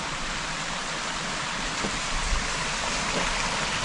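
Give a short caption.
Small stream running over rocks in a tussock gully: a steady hiss of rushing water.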